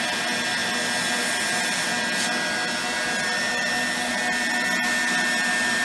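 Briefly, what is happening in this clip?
Steady whirring hiss of the vacuum source feeding a player-piano pouch dishing tool, running throughout.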